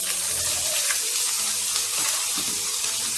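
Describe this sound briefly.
Fish frying in curried garlic oil in a pot, sizzling steadily, while a spoon stirs and scrapes the pot with frequent light clicks.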